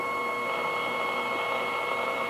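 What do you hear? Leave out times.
AM radio reproducing a steady test tone from a function generator.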